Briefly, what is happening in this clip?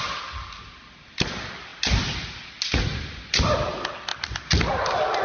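Kendo sparring on a wooden gym floor: bamboo shinai clacking and cracking together, and bare feet stamping hard on the boards.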